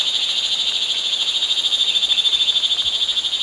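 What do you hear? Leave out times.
A high-pitched animal call.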